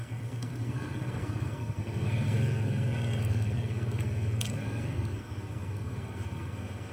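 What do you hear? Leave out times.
A large pot of pancit molo soup boiling on the stove, a steady low rumble with a fast bubbling flutter.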